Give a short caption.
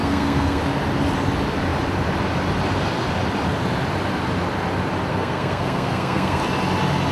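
Steady road traffic noise: a continuous rumble and hiss of vehicles, with faint engine hums.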